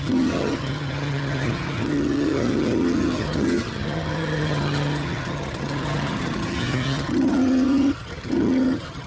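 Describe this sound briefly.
Dirt bike engine revving hard under racing throttle, its pitch climbing and falling over and over in bursts, with short drops between them.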